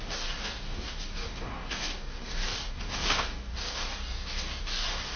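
Thin plastic bag crinkling and rustling as it is worked over a camera, with a few louder crinkles in the middle.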